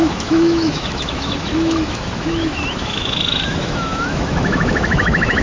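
Owl hooting four short, low hoots in the first three seconds over a steady hiss of forest background. Small birds call higher up with curved chirps and two fast trills later on.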